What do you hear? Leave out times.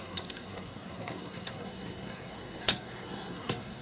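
Metal fork and ceramic soup spoon clinking and scraping against a ceramic bowl of noodle soup while eating, in scattered light clinks.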